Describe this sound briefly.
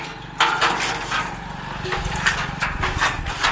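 Repeated hand-sanding strokes rubbing on the steel side panels of a truck body as it is prepared for paint.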